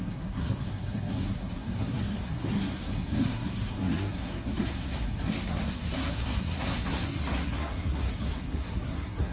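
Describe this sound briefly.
Freight cars (gondolas and covered hoppers) rolling past on the adjacent track: a steady low rumble of steel wheels on rail, with clickety-clack over the rail joints.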